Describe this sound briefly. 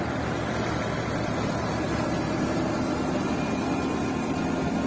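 Tractor-driven mustard thresher running steadily under load, its drum and fan churning as the crop is fed through and chaff is blown out, over the tractor's engine.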